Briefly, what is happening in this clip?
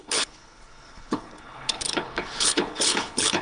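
Ratcheting spanner turning the nut on a front upper control arm bolt.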